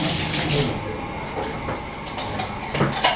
Euclid Ave. Apt A, Boulder, CO - Whatevs
just hangin out